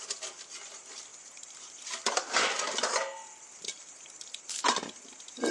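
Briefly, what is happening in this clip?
Steady high chirring of insects.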